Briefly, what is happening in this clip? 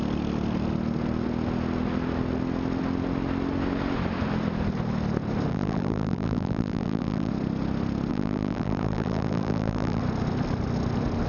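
Briggs & Stratton LO206 single-cylinder four-stroke kart engine running at racing speed, heard onboard, its pitch rising and dipping as the kart goes through corners and down straights.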